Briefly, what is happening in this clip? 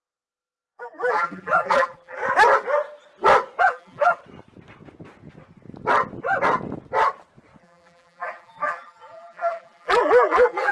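Doberman Pinscher guard dog barking in repeated loud volleys at the fence of its kennel yard: territorial guarding.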